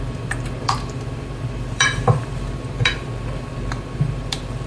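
Metal spoon spreading tomato sauce over lasagne sheets in a glass baking dish: a handful of faint, scattered clicks as the spoon knocks against the glass, the loudest about two seconds in.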